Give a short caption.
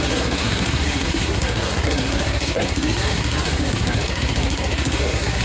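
Small gasoline engine of a Woodland Mills portable band sawmill idling steadily.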